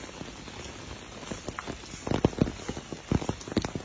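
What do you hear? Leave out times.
Steady rain falling on a wet paved path and grass, with many close, sharp single drops and splashes standing out from the even patter.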